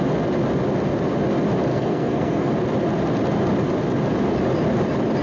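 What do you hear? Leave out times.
Cabin noise of an Embraer E-175's GE CF34-8E turbofans at taxi power with the landing gear rolling along the taxiway: a steady rumble with a faint steady whine.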